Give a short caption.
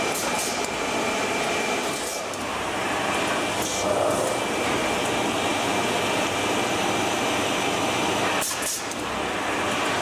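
Italian-built NAVONA square-bottom paper shopping bag making machine running.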